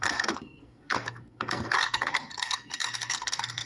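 Master Lock combination padlock clicking rapidly as it is handled and its dial is spun: a short burst of clicks, another about a second in, then a long fast run of clicks from about halfway through.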